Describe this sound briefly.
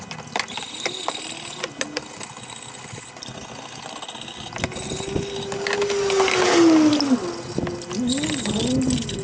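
Stiff brush scrubbing a blackened frying pan under soapy water, in stretches of scratchy rubbing broken by a few knocks against the pan and tub.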